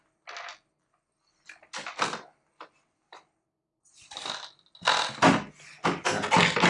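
Plastic housing panels of a smart litter box being handled and pulled apart: a few separate knocks and clicks, then a longer, louder stretch of plastic clattering and scraping from about halfway in, with a couple of loose screws dropping.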